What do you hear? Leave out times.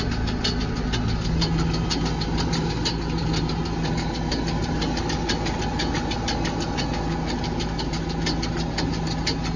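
Tractor's diesel engine running steadily while driving, heard from inside the cab, with a constant fast rattle and clicking over the engine note.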